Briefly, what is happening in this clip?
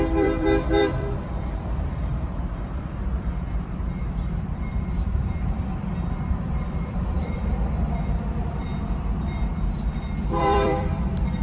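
Diesel locomotive's multi-tone air horn blowing for a grade crossing.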